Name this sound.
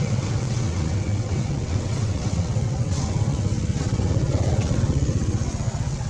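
traffic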